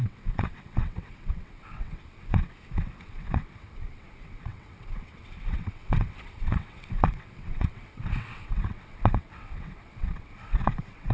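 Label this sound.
footsteps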